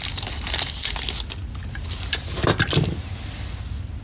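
A thin plastic bag crinkling and tearing as a small ball bearing is unwrapped by hand, busiest in the first second and a half. Two sharp clicks follow about three seconds in.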